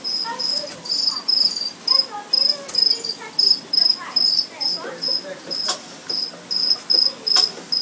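A cricket chirping steadily, a short high chirp about two to three times a second, with a few sharp clicks in the second half.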